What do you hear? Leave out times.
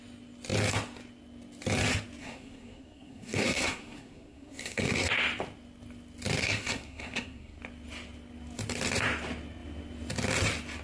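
Kitchen knife slicing a white onion on a wooden cutting board.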